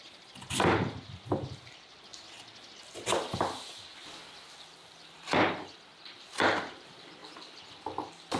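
Crinkle-cut knife chopping through peeled raw potatoes and knocking on a wooden cutting board, a cut every second or so, about eight in all.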